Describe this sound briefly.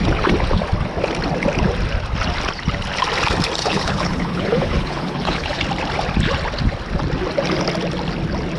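Shallow creek water running and splashing close to the microphone, with scattered sharp splashes as a brown trout is lifted and handled at the surface.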